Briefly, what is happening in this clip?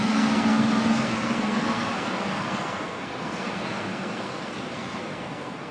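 A vehicle passing on a city street.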